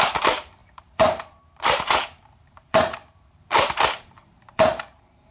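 Stock Nerf Rival Kronos pistol, with its factory spring, fired repeatedly: three sharp snaps about every second and a half. Each is followed by a quick double clack of the slide being pulled back and pushed forward to prime the next shot.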